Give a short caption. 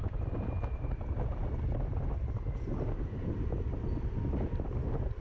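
BMW C-Evolution electric scooter ridden through traffic: steady wind and road rumble on the microphone, with the electric drive's thin whine gliding down and back up in pitch as the scooter slows and picks up speed.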